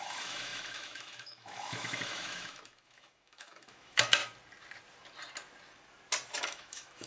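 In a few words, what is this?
sewing machine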